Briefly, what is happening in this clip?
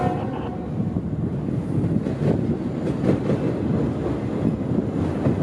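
Union Pacific EMD SD70M's Nathan K5HLL five-chime horn blowing for the grade crossing.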